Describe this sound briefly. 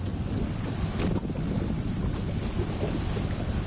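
A small fishing boat's motor running steadily at trolling speed, with wind buffeting the microphone and water rushing past the hull.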